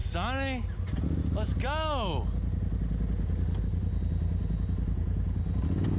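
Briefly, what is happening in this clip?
Polaris RZR Turbo side-by-side engine running.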